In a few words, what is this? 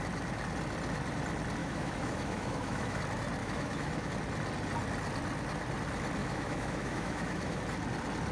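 bulldozer engine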